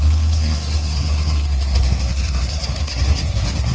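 Two drag-race cars, a 1966 Ford Fairlane and a Chevrolet El Camino, idling at the starting line. Their engines give a loud, deep, steady rumble.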